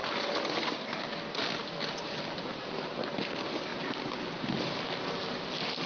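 Crinkling vinyl and irregular knocks and thumps from someone climbing and crawling through an inflatable obstacle course, the sharpest knock about a second in, over the steady hum of the air blower that keeps it inflated.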